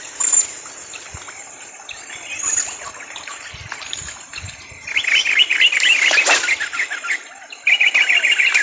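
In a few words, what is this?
bird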